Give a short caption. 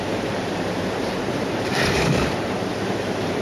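Steady background hiss.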